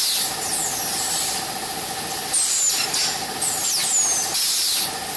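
Jumbo bag fabric cutting machine running: a steady, slightly pulsing hum, with high hissing three times and high squeaks that fall in pitch.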